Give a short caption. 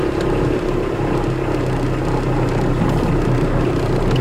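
Car engine and tyre noise heard from inside the cabin while driving slowly on a rough unpaved road: a steady hum with a low drone.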